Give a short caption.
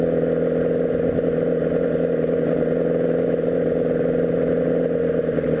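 Kawasaki Ninja ZX-10R SE's inline-four engine running at low road speed, heard on board.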